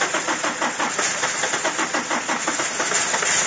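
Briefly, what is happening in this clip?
A 2004 Nissan Xterra's MWM diesel engine being cranked by its starter.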